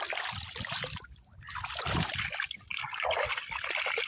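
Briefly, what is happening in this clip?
Irrigation water splashing and running into a flooded crop furrow beneath a plastic low-tunnel cover.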